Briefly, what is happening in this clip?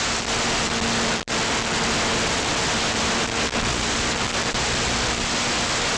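Loud, steady hiss of static from an analog FPV video receiver's audio channel, with a faint hum underneath that shifts in pitch now and then.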